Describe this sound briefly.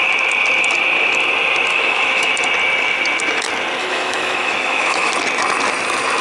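HO-scale model train running along the track, its motor and gears whirring steadily, with irregular sharp clicks as the wheels cross rail joints and turnouts.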